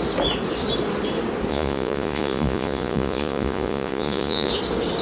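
Honeybees buzzing around an open hive, a steady hum, with a few sharp knocks as the hive's inner cover and lid are handled and set back on. A bird chirps near the end.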